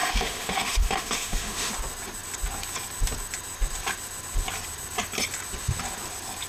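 Hands mixing raw ground turkey meatloaf mixture in a bowl: irregular soft squishes with light knocks against the bowl.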